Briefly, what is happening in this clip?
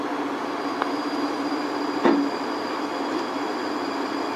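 A Skyrail rope-driven suspended car running along its elevated guideway.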